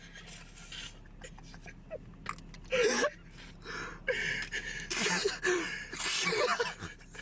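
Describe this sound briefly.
Wordless human voices.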